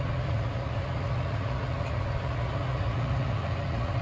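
A train idling with a steady low drone that stays even, with no change in pitch or level.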